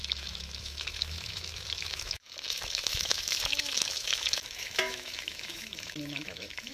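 Fish sizzling in hot oil in a steel wok, with a metal spatula scraping and clicking against the pan as the pieces are turned and lifted out. The sound is broken by a short gap about two seconds in.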